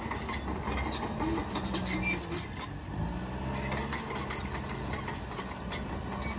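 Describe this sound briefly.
New Holland D95B XLT hydrostatic crawler dozer's diesel engine working under load as it pushes rock, with the steel tracks clanking.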